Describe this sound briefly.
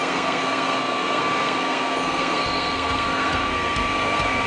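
CNC machining centre drilling stainless steel with a solid carbide drill under internal coolant: a steady spindle whine over coolant hiss.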